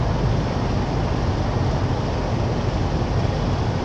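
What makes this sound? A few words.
car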